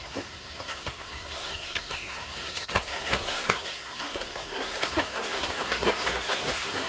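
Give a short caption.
Water splashing and churning irregularly as two people swim in a small outdoor pool.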